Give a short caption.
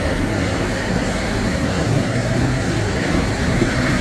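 Aquarium power filter and air stones running: a steady hiss of bubbling water over a low motor hum.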